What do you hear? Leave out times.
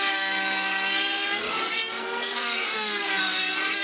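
Electric hand planer shaving a wooden plank: a loud motor whine that wavers up and down in pitch over a rough cutting hiss.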